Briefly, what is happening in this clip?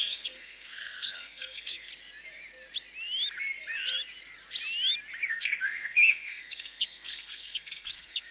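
Many small birds chirping and calling at once, a dense chorus of short quick calls.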